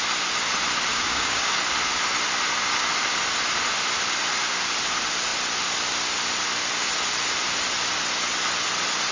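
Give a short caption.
A steady hiss throughout.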